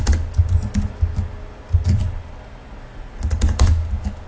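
Computer keyboard keys clacking as a word is typed, in several short runs of keystrokes with brief pauses between them.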